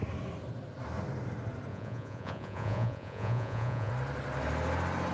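Mercedes-Benz Unimog fire truck's diesel engine running as it drives slowly past, growing louder from about two and a half seconds in as it comes close.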